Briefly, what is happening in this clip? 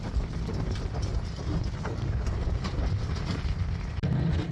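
A vehicle engine running with a steady low hum and scattered rattles and knocks.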